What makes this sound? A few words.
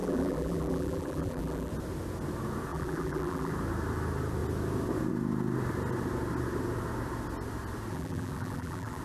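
engine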